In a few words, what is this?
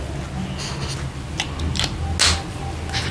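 pen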